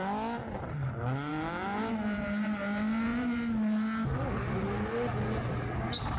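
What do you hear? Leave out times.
Drift cars' engines revving hard.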